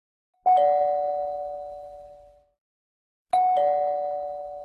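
Two-tone ding-dong doorbell chime sounding twice, about three seconds apart. Each time a higher note is struck, then a lower one, and both ring out and fade over about two seconds.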